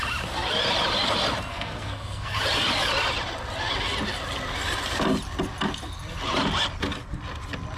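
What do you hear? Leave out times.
Electric RC rock crawlers driving over rocks: the small motors and geartrains whine in spurts while the tires and chassis scrape and knock on the stone.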